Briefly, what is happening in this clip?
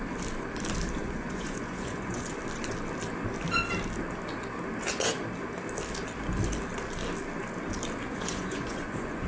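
A hand mixing and squeezing pakhala, cooked rice soaked in water, in a glass bowl: wet squelching and sloshing with scattered small clicks and a few sharper knocks.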